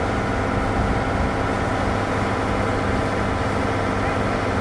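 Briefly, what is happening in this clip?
A large vehicle's engine idling steadily, a constant even drone with no changes in speed.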